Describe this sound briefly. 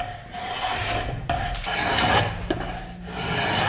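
Hand rasp scraping along a beech axe-handle blank as it is shaped.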